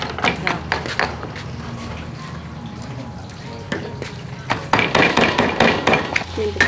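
Stone pestle pounding garlic in a stone mortar: a few strikes, a pause of a few seconds while cloves are added, then a fast run of about five strikes a second about four and a half seconds in.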